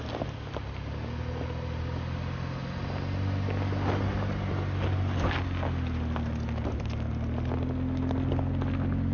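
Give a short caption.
A 2022 Chevy Colorado ZR2's 3.6-litre V6 engine.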